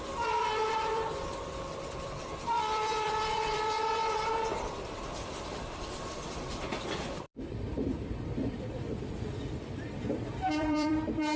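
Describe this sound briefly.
Indian Railways train running on the rails, with two locomotive horn blasts.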